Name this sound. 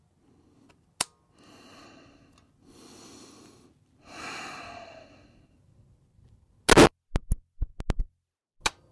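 rifle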